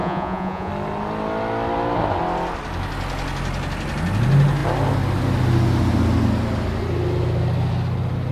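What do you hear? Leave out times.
A procession of performance cars accelerating away one after another, engines revving hard and falling back. A Mercedes SLR McLaren goes first.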